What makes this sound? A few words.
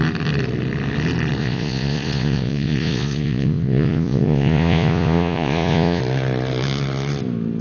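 motorcycle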